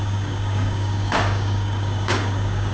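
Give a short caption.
Bakery oven running with a steady low hum, with a few sharp knocks now and then.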